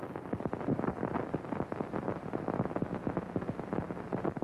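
Rapid, irregular crackling and popping with no speech: the surface noise of a worn vintage broadcast recording's soundtrack.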